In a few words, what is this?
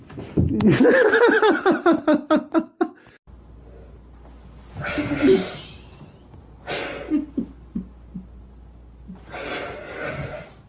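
laughter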